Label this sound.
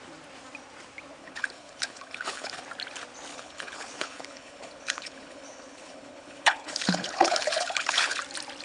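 water splashing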